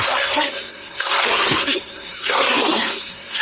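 Footsteps wading through shallow river water, each stride splashing, about one step a second.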